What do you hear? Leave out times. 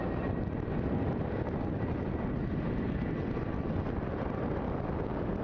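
CFM56 jet engines of a Boeing 737-800 running at takeoff power during the takeoff roll.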